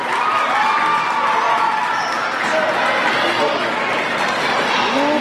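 Echoing indoor futsal game: players and spectators calling out over the general hall noise, with thuds of the ball being kicked and bounced on the court.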